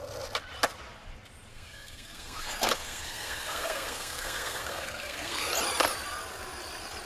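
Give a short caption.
Electric radio-controlled truck driving around a concrete bowl, its motor whining up and down in pitch as it speeds up and slows. A few sharp clacks come as it lands or strikes the concrete.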